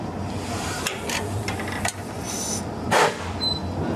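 A series of short hisses and a few sharp clicks from the valve gear of a 1910 National stationary gas engine as its controls are worked by hand, the loudest hiss about three seconds in.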